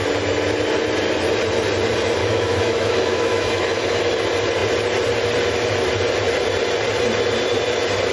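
Electric stand mixer running empty at a steady speed, beaters spinning and bowl turning. Its motor gives an even whine over a low hum.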